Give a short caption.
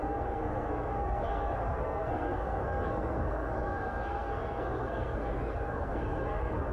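Boeing 777-200 jet engines running at low thrust as the airliner taxis onto the runway: a steady whine with a held tone over a broad rumble.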